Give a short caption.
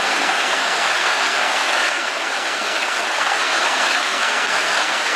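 Creek water flowing steadily, an unbroken rush of water.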